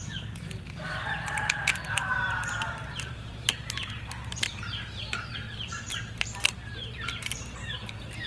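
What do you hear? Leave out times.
Chickens clucking and a rooster crowing, over many sharp clicks and crackles as cooked river prawn shells are cracked and peeled by hand.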